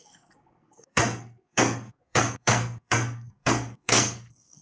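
Hammer striking a center punch on a steel plate to mark hole positions: seven sharp metal blows over about three seconds, each ringing briefly.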